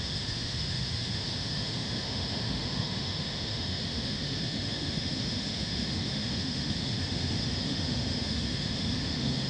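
A steady, high-pitched insect drone: a chorus of forest insects buzzing continuously at an even level.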